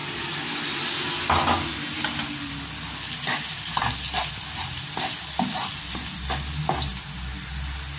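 Rice and onions frying in oil in a pan, sizzling steadily, while a wooden spoon stirs in tomato sauce. From about one and a half seconds in, the spoon scrapes and knocks against the pan a dozen or so times.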